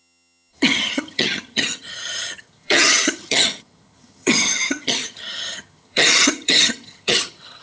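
A young woman in a hard coughing fit: about a dozen sharp coughs in clusters, starting about half a second in, with short breaths drawn between them.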